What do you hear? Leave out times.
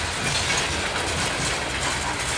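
Freight cars of a BNSF mixed freight train, covered hoppers and boxcars, rolling past close by: a loud, steady rumble of steel wheels on rail, with wheels clicking over rail joints.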